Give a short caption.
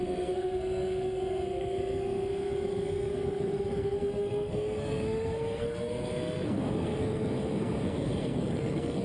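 Race sport bike's engine at high revs, heard from on board, its pitch climbing and dipping with throttle and gear changes, over a heavy rush of wind.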